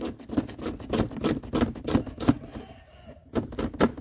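Chef's knife chopping red onion on a wooden cutting board: quick, sharp chops of the blade through the onion onto the board, about three or four a second, with a short pause about two and a half seconds in.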